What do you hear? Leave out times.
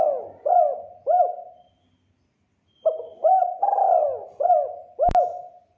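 Spotted dove cooing.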